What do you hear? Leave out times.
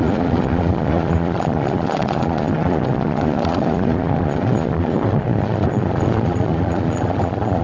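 Riding on a motorcycle: steady wind rush on the microphone over the running engine and road noise.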